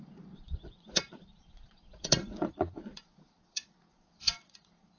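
Pipe cutter working on a metal pipe: a faint scraping as the cutter wheel turns around the pipe fades within the first half second. Then comes a run of sharp metallic clicks and knocks, loudest about a second and two seconds in, as the cutter and pipe are handled.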